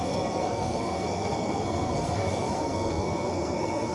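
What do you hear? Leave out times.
Steady roaring hiss of a lit brass Petromax pressure lantern burning close by, with a camping gas stove burning under a pot.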